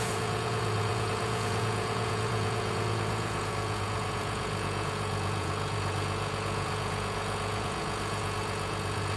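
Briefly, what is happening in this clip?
International 955 tractor's diesel engine running steadily at low revs while its crane holds a fertilizer bag over the spreader.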